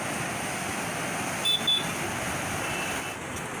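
Swollen, turbulent floodwater of the Penna River rushing steadily past bridge piers, a continuous even roar of water. About two seconds in, two short high-pitched beeps sound over it.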